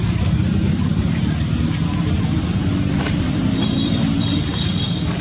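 A steady low rumble with a faint droning hum running through it.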